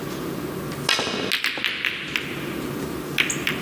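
Snooker balls clicking on the table: one sharp, loud click about a second in, then a quick run of lighter clicks, and two more clicks near the end.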